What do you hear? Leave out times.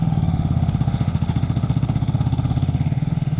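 Motorcycle engine running as the bike rides away: a steady low engine note with a fast even pulse, fading slightly as it goes.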